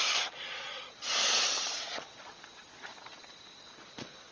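Two long breaths blown into the valve of a Sea to Summit Aeros inflatable pillow to inflate it, each a rushing hiss of about a second with a short pause between. Faint ticks follow, and a thin steady high insect tone starts near the end.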